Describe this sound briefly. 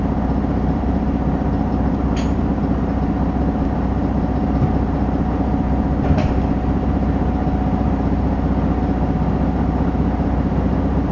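JR Shikoku N2000 series diesel railcar heard from inside the passenger cabin: the diesel engine idles with a heavy, steady hum.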